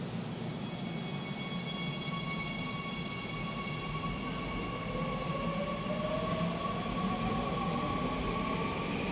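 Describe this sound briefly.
Seoul Subway Line 2 electric train pulling out of the station. A steady hum and rumble.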